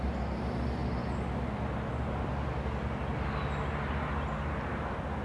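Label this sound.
locomotive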